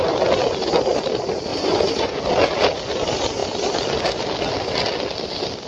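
Rough sea surf with wind: a steady rushing noise that rises and falls.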